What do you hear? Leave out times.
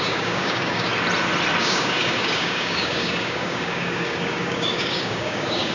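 Small birds chirping in short, scattered calls over a steady outdoor background hum.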